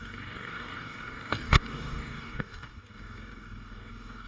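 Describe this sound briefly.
ATV engine running as it rides along a woodland trail, heard close from the handlebars, getting louder and easing off as the throttle changes.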